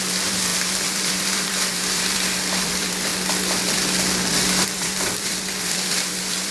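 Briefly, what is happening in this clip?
Ground beef, scrambled egg and oat bran sizzling steadily in a nonstick frying pan as the oat bran toasts, stirred now and then with a silicone spatula. A steady low hum runs underneath.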